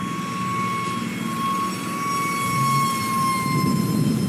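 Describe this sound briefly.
Electric ducted fan of an E-flite UMX Habu 180 DF ultra-micro RC jet in flight.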